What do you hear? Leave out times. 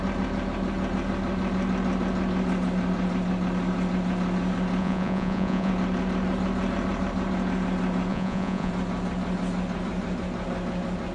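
DAF MB200 bus's straight-six diesel engine running steadily, heard inside the passenger cabin.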